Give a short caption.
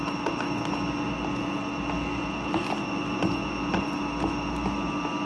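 A metal spoon stirring rice-flour and egg batter in a plastic container, giving irregular light clicks and scrapes. Under it runs a steady electrical hum with a fixed whine, like a fan or appliance.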